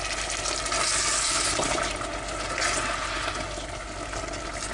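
Chicken curry sizzling and bubbling in a steel saucepan, the fried masala just topped up with water, with a spoon stirring through it. The sizzle is loudest about a second in, then dies down.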